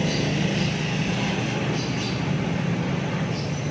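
Steady droning hum with hiss from argon (TIG) welding of a stainless steel muffler to the exhaust pipe.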